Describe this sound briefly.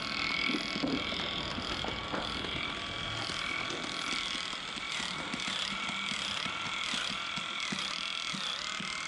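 Cordless electric cattle clippers running with a steady high whine as they cut the hair of a cow's tail switch, the pitch wavering at times as the blades meet the hair.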